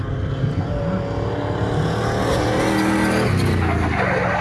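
A car's engine revving hard, its pitch climbing over the middle, then tyres squealing as the car slides through a turn on tarmac near the end.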